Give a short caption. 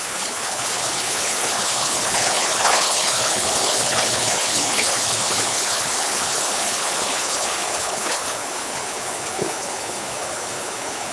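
Strong wind blowing through a bamboo grove: a steady, dense hiss of rustling bamboo leaves that swells and eases slightly.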